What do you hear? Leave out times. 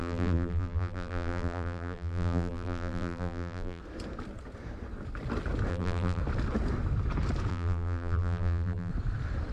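Mountain bike riding downhill on a loose dirt trail, with wind buffeting the camera microphone and scattered knocks and rattles from the bike over bumps.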